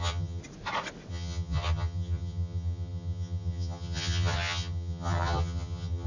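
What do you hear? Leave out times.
Pen drawing on paper in short scratchy strokes.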